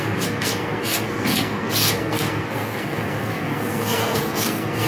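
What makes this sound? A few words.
sponge scrubbing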